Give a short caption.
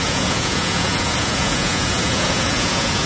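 Trumpf laser cutting machine running while it cuts 2 mm aluminium sheet: a steady, loud hiss with a faint steady hum underneath.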